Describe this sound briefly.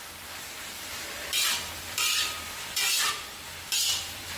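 Food being stir-fried in a pan over a steady low sizzle, with a spatula knocking and scraping against the pan in quick, irregular clacks.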